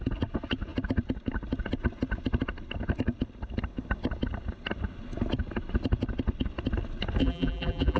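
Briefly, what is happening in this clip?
Rocky Mountain Thunderbolt mountain bike rolling fast over a rough dirt and gravel trail: a constant, dense clatter of knocks and rattles from tyres on stones and the bike's chain and frame, carried straight into the camera.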